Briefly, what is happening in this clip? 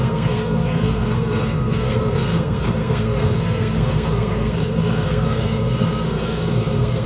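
Gravity-feed airbrush spraying paint.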